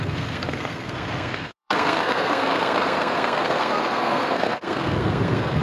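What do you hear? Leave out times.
Heavy rain drumming on a tent's fabric, heard from inside the tent.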